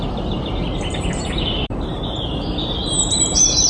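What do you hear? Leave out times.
Small songbirds singing.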